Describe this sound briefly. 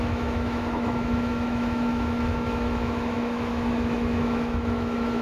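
Seibu 2000 series electric train running, heard from inside the car: a steady motor whine over the low rumble of wheels on rail.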